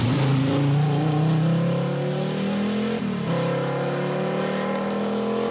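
1988 Audi 90 Quattro Group A rally car's naturally aspirated 2.3-litre straight-five accelerating hard, its revs climbing through the gears with a short drop in pitch at each of two upshifts, about three and five seconds in.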